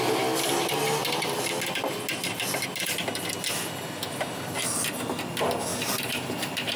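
Irregular light metallic clicks and ticks of a small spanner and a car battery's terminal clamp being handled and tightened as the cable is fitted.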